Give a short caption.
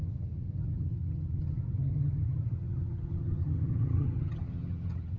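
McLaren 600LT's twin-turbo V8 at low revs, pulling away with a gradual rise in pitch and loudness.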